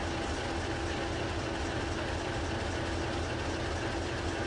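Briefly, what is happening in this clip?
English Electric Class 50 diesel locomotive running at the platform.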